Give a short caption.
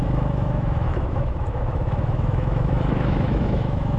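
Motorbike engine running while riding.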